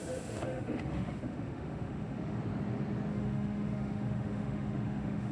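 Hong Kong MTR subway train at a station platform: a steady low rumble and hum, with a loud hiss that cuts off about half a second in.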